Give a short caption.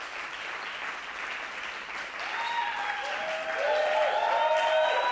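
Steady applause from a small audience.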